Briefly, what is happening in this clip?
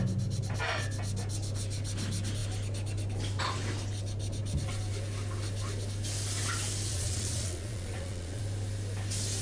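Colouring pen scratching across paper as an area is filled in, with a nylon jacket sleeve rubbing on the page.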